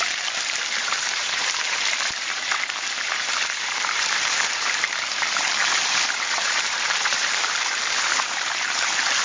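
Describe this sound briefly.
Seasoned river fish deep-frying in hot cooking oil: a loud, steady sizzle with a fine crackle of spattering oil.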